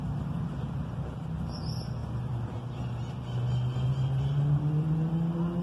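A motor vehicle's engine hum that, about three seconds in, gets louder and climbs slowly and steadily in pitch as the vehicle accelerates.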